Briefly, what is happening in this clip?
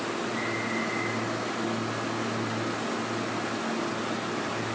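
Queensland Rail NGR electric commuter train braking to a stop.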